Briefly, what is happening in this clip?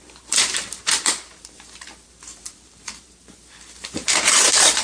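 Gift wrapping paper being torn and crinkled off a cardboard box by a small child's hands.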